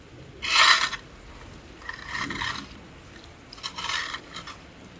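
Tines of a manure fork scraping through wet straw and muck over hard ground, three strokes about a second and a half apart, the first the loudest.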